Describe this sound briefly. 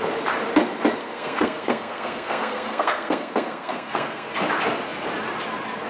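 Kintetsu limited express electric train pulling out past the platform. Its wheels give sharp, irregular clacks over the rail joints and points, under a motor whine that slowly rises in pitch as it picks up speed.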